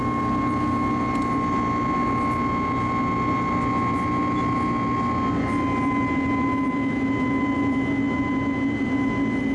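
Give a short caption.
Airbus A321neo's turbofan engines heard from inside the cabin during the climb after take-off.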